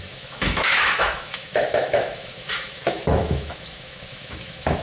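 Kitchen handling noises: a plastic tub of flour and a metal spoon knocked and clattered, with a short scraping rustle about a second in and a few sharp knocks around three and five seconds in.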